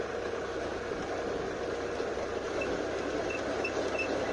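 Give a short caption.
Tractor-mounted hydraulic earth auger boring into dry soil.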